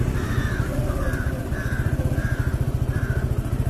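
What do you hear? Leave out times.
TVS Apache RTR 180's single-cylinder engine running steadily at low speed.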